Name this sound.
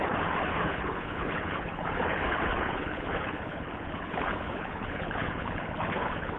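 sea waves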